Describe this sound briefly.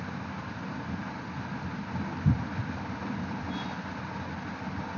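Steady low rumbling background noise.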